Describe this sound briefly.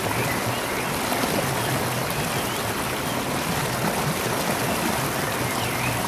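Steady, unbroken rush of flowing water.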